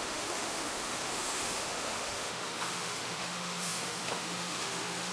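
Steady sizzling hiss of whole chickens roasting on rotisserie spits over charcoal, with a few faint clicks. A low steady hum comes in about halfway through.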